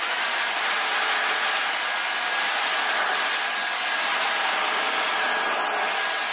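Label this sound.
vacuum cleaner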